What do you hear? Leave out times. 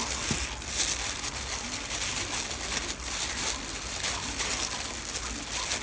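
Disposable plastic gloves crinkling and rustling as hands shape seasoned rice and stuff it into fried tofu pockets, with many small crackles.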